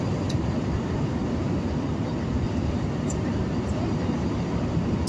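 Steady low rumble of a car driving along a highway, heard from inside the cabin: a mix of tyre, wind and engine noise.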